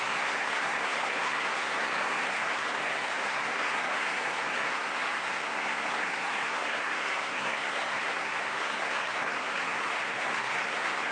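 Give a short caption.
Large concert-hall audience applauding as an orchestral and choral piece ends.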